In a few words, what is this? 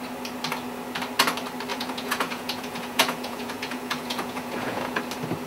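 computer keyboard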